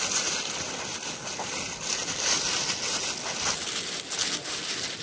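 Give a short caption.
Steady crackling from a wood cooking fire, with a handful of sharp snaps spread through it.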